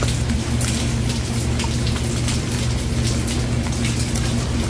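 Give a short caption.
Light rain pattering in scattered drips on leaves, over a steady low hum.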